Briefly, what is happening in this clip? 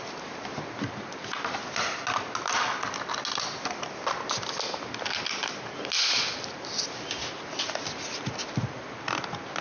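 Clicks and ratcheting from a reusable 35mm film camera in its clear plastic hard case, as the film-advance wheel is wound and the shutter button pressed to bring the frame counter to 1. The clicks come in irregular clusters.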